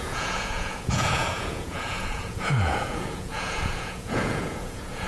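A man breathing hard after a set of pull-ups: three heavy, gasping breaths about a second and a half apart, the middle one ending in a short falling grunt.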